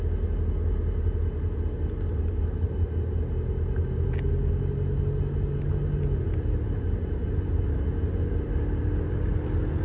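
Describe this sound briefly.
Diesel locomotive approaching through a rail yard, its engine rumbling steadily.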